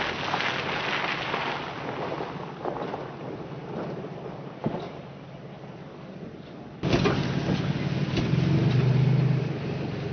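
Pickup truck driving with rumbling road noise from inside the cab. About six and a half seconds in, a low engine hum suddenly gets louder, then eases off near the end.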